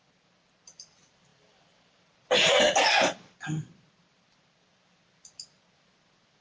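A person coughing, two loud coughs about two and a half seconds in followed by a softer cough or throat clear. Faint double clicks of a computer mouse come before and after.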